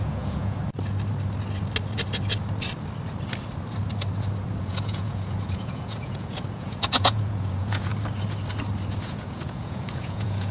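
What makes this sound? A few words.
craft handling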